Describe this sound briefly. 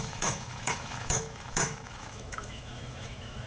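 A utensil knocking against a stainless steel saucepan while mashing and stirring thick sweet potato and oat porridge.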